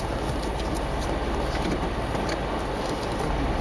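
Jeep Wrangler JK Unlimited engine and drivetrain running steadily as it crawls slowly through deep snow.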